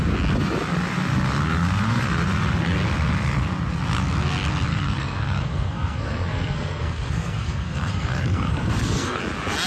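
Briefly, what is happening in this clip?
Several motocross dirt bikes running on the track, their engines revving up and down as they ride past in a continuous drone.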